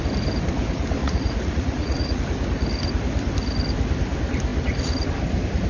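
Outdoor ambience over an open wood fire: a steady hiss with a few sharp crackles, and a short, high, single-pitched chirp repeated about once a second, as from an insect.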